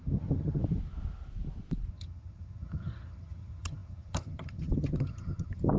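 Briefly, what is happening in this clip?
Wind buffeting the microphone as a low, uneven rumble.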